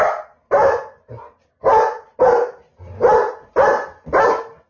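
German Shepherd barking repeatedly: about eight loud, sharp barks with short gaps between them, and a few softer yips in between.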